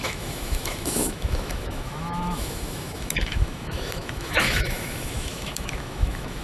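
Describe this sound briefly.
Spinning reel being handled.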